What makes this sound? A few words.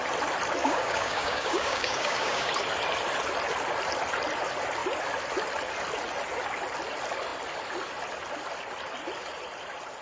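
stream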